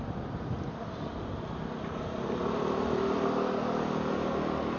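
Motor scooter engine running as it pulls across close by, its steady hum growing a little louder about halfway through, over general street traffic noise.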